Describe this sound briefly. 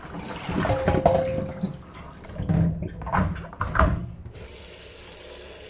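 Tap water running and splashing into a plastic colander of chopped spinach in a stainless steel sink as the leaves are rinsed and swirled.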